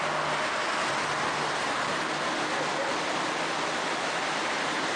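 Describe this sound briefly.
A river in full flood rushing past: a loud, steady rush of fast-moving floodwater.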